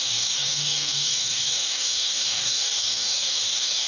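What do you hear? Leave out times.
Laser cutting head on a Z1325 laser cutting machine cutting acrylic sheet.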